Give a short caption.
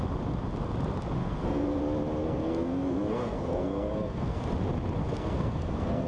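Dirt bike engine revving hard and changing gears on a rough trail, its pitch climbing and dropping back again and again, under heavy wind and ground rumble on the bike-mounted camera's microphone.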